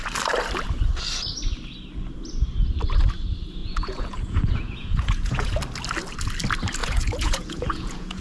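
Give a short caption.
Water sloshing and dripping around a canoe, with irregular small splashes and knocks as a paddle works the water.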